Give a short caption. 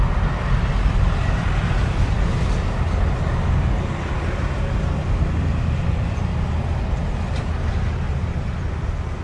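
Four jet engines of a Boeing 747-400F freighter spooling up to takeoff power.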